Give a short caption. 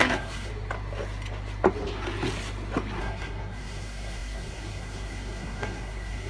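Cleaver knocking and scraping against a wooden chopping board and a horseshoe crab's shell as the crab is cut apart: a few sharp knocks spread through, over a steady low hum.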